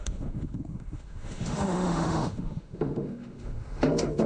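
Men's strained grunts and groans of effort while hauling a very heavy magnet-fishing catch up by rope: one about one and a half seconds in and another near the end. Steady wind rumble on the microphone runs underneath.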